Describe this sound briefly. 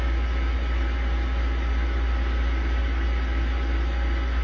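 Steady machinery drone: a deep, constant hum with several unchanging whining tones above it and a noise hiss, as of shop machinery running.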